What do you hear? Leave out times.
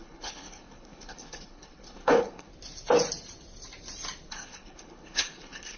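Flat-blade demolition screwdriver prying and chipping a glued magnet strip off a steel tool cart: a handful of sharp knocks and clicks.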